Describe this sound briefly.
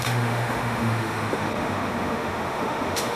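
Scattered sharp clicks and taps of small carburetor parts being handled and fitted by hand, about six in all.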